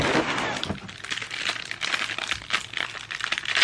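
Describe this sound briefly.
Plastic wrapping crinkling and rustling as a small wrapped item from a cardboard advent calendar is handled and unwrapped, in uneven spurts.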